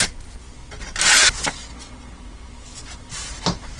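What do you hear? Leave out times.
Handling noise from a slim optical drive and its plastic mounting bracket being turned over and set on a desk: scattered light clicks and rustles.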